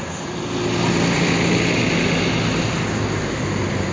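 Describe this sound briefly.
Large diesel tour coaches driving past one after another, their engines running steadily.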